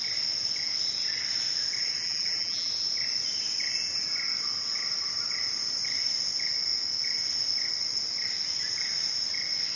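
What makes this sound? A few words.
insects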